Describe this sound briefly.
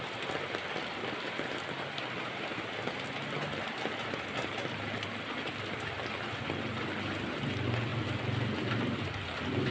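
Heavy rain pouring steadily onto a street and an umbrella overhead.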